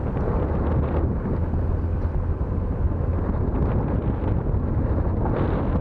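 Engine of an open vehicle running steadily while driving on a rough dirt road, with heavy wind buffeting the microphone.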